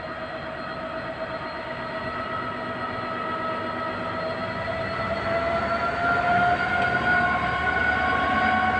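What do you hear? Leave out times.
Class 66 diesel locomotive passing at the head of a freight train.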